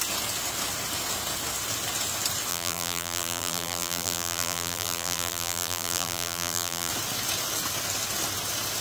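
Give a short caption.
Heavy monsoon downpour: a dense, steady hiss of rain on the ground, standing water and trees. A low steady hum runs underneath it.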